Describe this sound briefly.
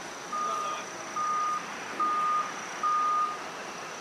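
Steady outdoor background noise.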